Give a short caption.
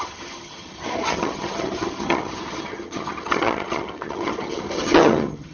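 Close rustling and bumping of clothing against the microphone as the camera is pressed against someone's body.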